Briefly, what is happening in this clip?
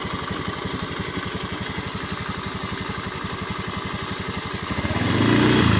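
Motor scooter engine idling with a fast, steady putter.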